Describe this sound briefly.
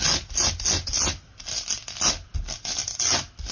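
Strips of loop-side Velcro dragged over a hook-side Velcro base, giving a crunchy, crackling rasp in rapid repeated strokes with short pauses between runs.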